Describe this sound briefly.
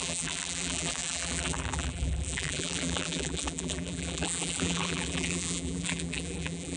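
Potting mix with perlite being worked by hand into a plastic nursery pot.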